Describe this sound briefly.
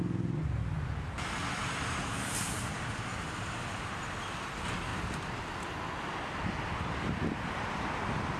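Steady road traffic noise from a busy road, with vehicles passing.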